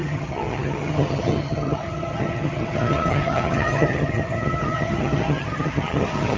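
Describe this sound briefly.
Busy street traffic with buses and other vehicles passing close, and people's voices in the crowd around.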